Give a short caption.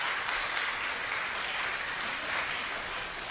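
Audience applauding steadily.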